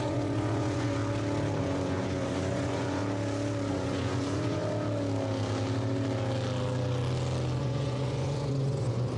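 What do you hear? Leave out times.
Mud trucks' engines running hard at high revs, pitch rising and falling with the throttle, as they plow through a mud hole with their tires throwing up mud and water.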